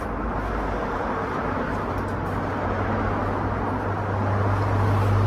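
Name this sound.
motor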